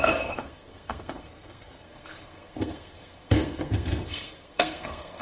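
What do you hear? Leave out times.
A metal kitchen utensil knocking and scraping against a stainless steel pot.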